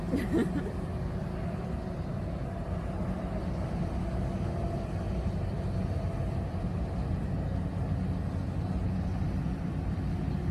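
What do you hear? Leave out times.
Self-propelled forage harvester running steadily while chopping maize, a constant deep machine hum.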